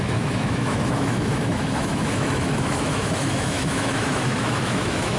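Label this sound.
freight train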